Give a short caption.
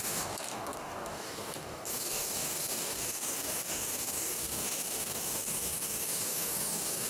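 Aerosol spray-paint can spraying black paint in long steady hisses.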